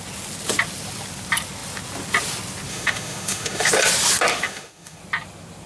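A clock ticking steadily, a little under one tick a second, over a low room hum. About three and a half seconds in comes a short clatter of louder clicks as a telephone handset is lifted from its cradle.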